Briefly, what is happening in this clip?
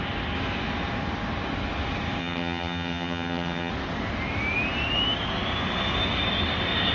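Dassault Falcon 2000EX business jet's twin Pratt & Whitney Canada PW308C turbofans at takeoff power.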